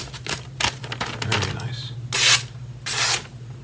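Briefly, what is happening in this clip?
A freshly sharpened knife slicing through a sheet of magazine paper in repeated quick strokes. Each cut is a short papery rip, about ten in all, over a low steady hum. The clean slicing shows the blade is sharp.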